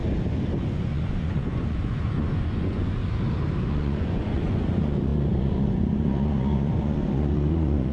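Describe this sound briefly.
Street traffic: engines of cars and trucks passing at varying pitch, over steady wind noise on the microphone.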